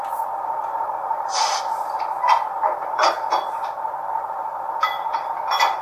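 Sound decoder in an MTB model of a CFR 060-DA diesel locomotive playing its diesel-engine sound through a small speaker: a steady hum, broken by short hisses and clicks several times.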